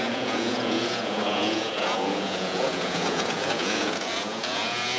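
A pack of Honda Odyssey and Pilot off-road buggies racing bunched together through a dirt corner. Their engines rev at once, many pitches overlapping, rising and falling.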